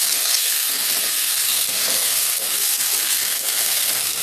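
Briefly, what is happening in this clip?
Sliced onions and ginger-garlic paste sizzling in hot oil in a kadhai while being stirred with a spatula.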